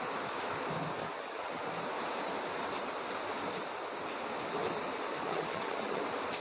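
Heavy rain pouring down steadily, falling straight with no wind, with a few sharper drips among it.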